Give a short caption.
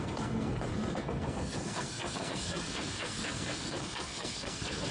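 GWR 0-6-0 pannier tank locomotive hauling a train, heard from a carriage window.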